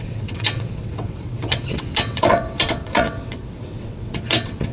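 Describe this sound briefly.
Socket ratchet clicking in irregular runs, with metal clinks and knocks, as the rear wheel hub's mounting bolts are spun out with an 18 mm socket. A low steady hum underneath.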